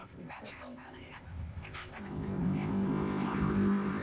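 People talking, then about halfway through a vehicle engine running close by, a steady low hum that grows louder.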